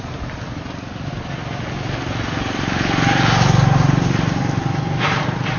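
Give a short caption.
A motorcycle passing close by on the road.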